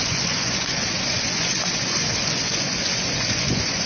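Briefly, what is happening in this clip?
Cutthroat grass burning: a steady crackling hiss from the flame front with scattered sharp pops.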